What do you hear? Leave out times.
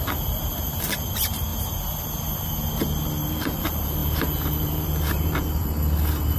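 Knife chopping on a cutting board.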